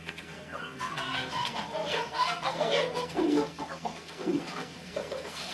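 Several chickens clucking irregularly, loudest in the middle seconds, over a steady low hum.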